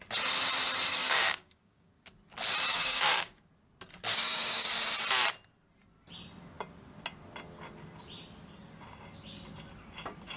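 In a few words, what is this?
power drill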